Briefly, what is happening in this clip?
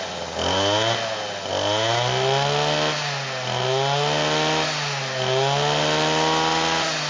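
Kawasaki TJ27 brush cutter's 27 cc two-stroke engine (34 mm bore) running just after being pull-started. It revs up and down in about five slow swells.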